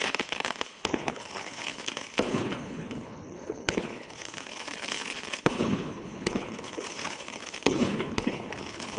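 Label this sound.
fireworks cake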